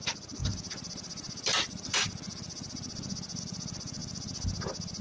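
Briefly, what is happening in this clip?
Several sharp knocks and clicks from someone moving about a room and handling things.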